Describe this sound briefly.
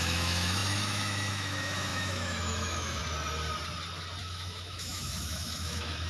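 Diesel engine of a wheeled log loader working under load, revving up and down as it lifts and carries a log.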